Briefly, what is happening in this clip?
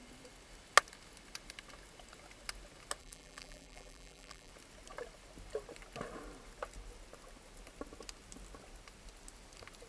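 Underwater ambience picked up by a camera held below the surface: a low hiss with scattered sharp clicks and crackles.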